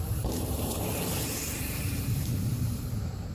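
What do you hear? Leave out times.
Mountain bike ridden past on a dirt trail.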